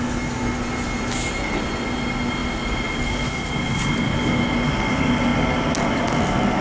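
North South Line MRT train running through a tunnel, heard on board: a steady rumble with a steady motor whine, and a click or two.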